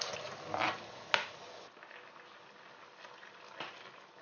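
Salted water at a rolling boil in a wok as cubes of tofu are pushed off a cutting board into it, with a sharp knock about a second in. After that the bubbling goes on, quieter and steady.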